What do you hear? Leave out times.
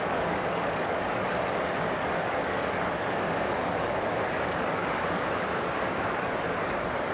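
Loud, steady rushing noise without pitch.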